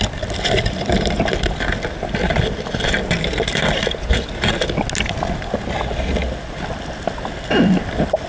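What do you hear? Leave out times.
Underwater sound picked up through an action camera's waterproof housing: a rough, muffled water rush with scattered sharp clicks and knocks.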